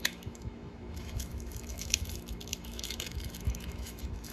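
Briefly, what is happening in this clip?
Small handling noises from working a hole through a fencing mask's side strap.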